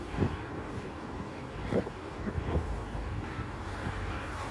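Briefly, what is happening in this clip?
Steady wind rumble on a fast-moving microphone along an asphalt road.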